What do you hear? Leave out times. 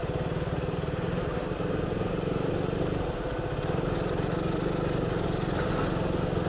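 Motorcycle engine running steadily while being ridden, its fast even pulse heard under a steady rushing noise.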